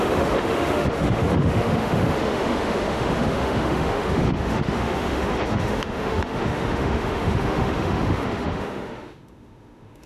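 Wind buffeting the camera's microphone: a steady rushing noise with a fluctuating low rumble, with two brief clicks about six seconds in, cutting off about nine seconds in.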